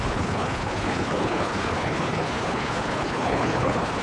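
Steady rushing background noise, even in level, with no distinct events.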